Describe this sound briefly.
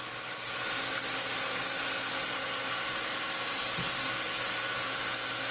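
CNC milling machine cutting 303 stainless steel with an end mill: a steady whine of many tones over a bright hiss.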